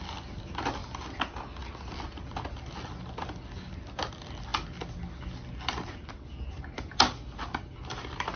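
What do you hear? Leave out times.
Plastic and cardboard toy packaging being handled and worked open by hand: scattered light clicks, crinkling and small tearing sounds.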